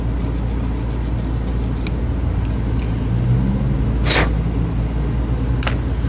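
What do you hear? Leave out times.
Hand file scraping a brass barrel key blank, with a few sharp clicks.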